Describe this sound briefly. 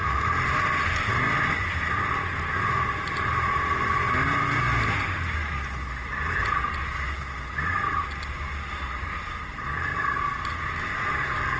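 Snowmobile engine running as the sled is ridden through snow, its pitch rising and falling several times with the throttle.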